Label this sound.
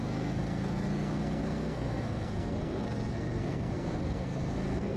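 motorcycle engine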